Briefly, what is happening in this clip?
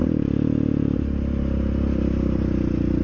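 Yamaha Raptor 700 quad's single-cylinder engine running through a Big Gun aftermarket dual exhaust while riding: a loud, steady exhaust note whose pitch shifts slightly a few times as the engine speed changes.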